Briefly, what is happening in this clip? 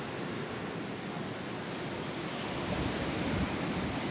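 Ocean surf breaking and washing on a sandy beach, with wind rushing on the microphone.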